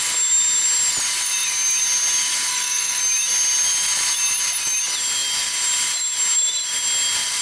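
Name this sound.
CNC router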